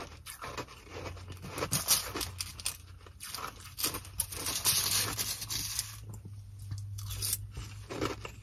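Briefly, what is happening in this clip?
Close crunching of nugget ("Sonic") ice being chewed, many quick crackly bites in a row, with the spoon scraping in the plastic ice bag and the bag crinkling, louder and hissier in a couple of stretches.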